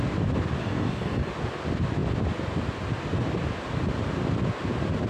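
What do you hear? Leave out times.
Steady rushing, buffeting noise of moving air on the microphone, strongest in the low range and wavering in level.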